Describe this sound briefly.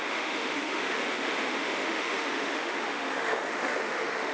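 Small Atlantic waves breaking and washing up the beach.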